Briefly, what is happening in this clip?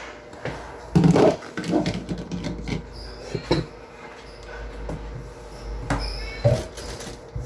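A cloth wiping and rubbing a stainless steel sink and counter, with scattered knocks and clatters of handled things against the steel.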